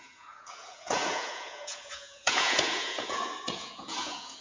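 Badminton rally: about four sharp racket hits on the shuttlecock, each echoing on in a large hall.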